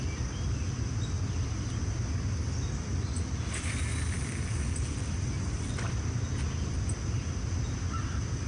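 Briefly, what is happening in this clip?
Outdoor ambience by the water: a steady low rumble under a steady high-pitched whine.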